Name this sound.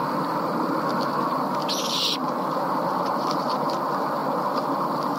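owlet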